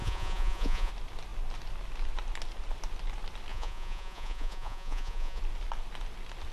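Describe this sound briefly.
Water drops falling on dry leaf litter, light rain or fog drip from the trees: many small scattered ticks over a steady hiss.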